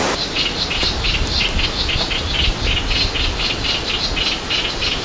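An animal chirping: an even run of short, high chirps, about four a second, starting just under half a second in, when a steady rushing hiss cuts off.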